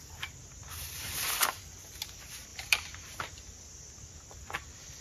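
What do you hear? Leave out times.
A folding camp chair being set up.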